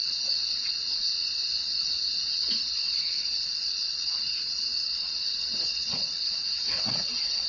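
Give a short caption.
Steady high-pitched chorus of night insects such as crickets, unbroken throughout.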